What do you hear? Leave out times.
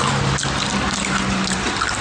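A person chewing crispy dried fruit and vegetable chips with the mouth closed: a run of small, irregular crunches.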